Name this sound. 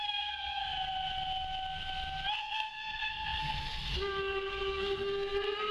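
steam train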